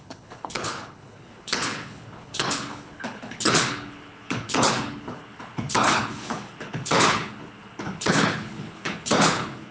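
Pneumatic stapler, run off an air compressor, firing staples into quarter-inch plywood underlayment at a steady pace of about one shot a second. Each shot is a sharp bang that trails off briefly.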